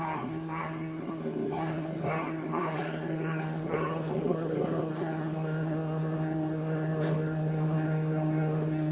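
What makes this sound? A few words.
dog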